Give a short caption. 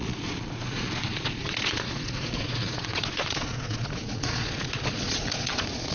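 Rotary cutter rolling through crisp taffeta along a paper pattern: a crunchy scraping cut in a series of short strokes, with sharp clicks scattered through it.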